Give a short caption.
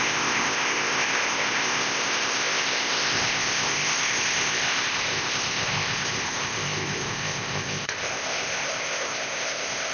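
Heavy rain falling steadily on a wet asphalt street and roofs.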